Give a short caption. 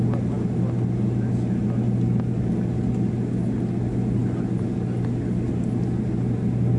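Steady cabin noise of a Boeing 767-300ER taxiing: a constant low engine hum.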